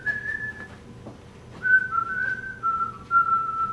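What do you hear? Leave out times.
A person whistling a tune in two phrases of sliding notes.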